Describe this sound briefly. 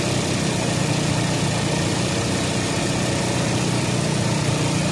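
Electric sewing machine running fast and steadily as it stitches free-hand satin-stitch embroidery on fabric held in a hoop.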